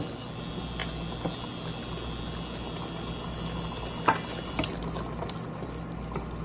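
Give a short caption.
Chicken adobo cooking liquid bubbling in a pot, a steady watery hiss, with a few sharp clicks of a utensil or lid against the pot.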